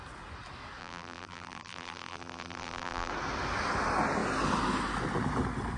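Amtrak diesel passenger train approaching, a broad rumble that swells steadily and is loudest near the end.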